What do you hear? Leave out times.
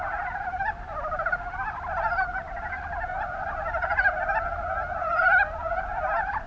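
Mountain brown frogs (Rana ornativentris) calling in a dense chorus, short rapid croaks overlapping one another without a break.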